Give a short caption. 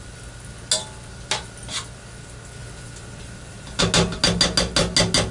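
Spoon knocking and scraping against a nonstick sauté pan as shrimp and crab meat are stirred: a few scattered clinks.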